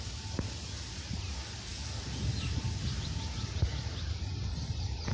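Outdoor ambience: a steady low rumble with scattered bird chirps, broken by two sharp clicks about three seconds apart.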